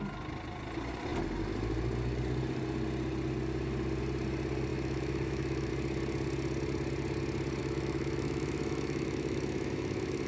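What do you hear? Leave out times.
Wheel loader's diesel engine running while the bucket digs into dirt, with irregular scraping and knocks.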